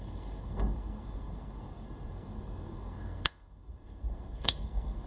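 S. T. Dupont Ligne 1 gas lighter's lid flicked open with its metallic ping, a high clear tone that rings on after the click. A little past halfway the lid snaps shut with a sharp click, the loudest sound here. About a second later it is flicked open again with another ringing ping.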